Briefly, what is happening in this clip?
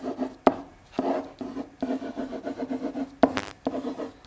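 A stylus writing on an interactive whiteboard: a run of short rubbing, squeaky pen strokes, each with a pitched tone, broken by a few sharp taps of the pen tip on the board.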